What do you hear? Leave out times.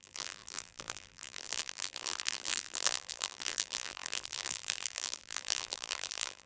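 A foil-lined plastic snack pouch of mini biscuits being crinkled and torn open by hand.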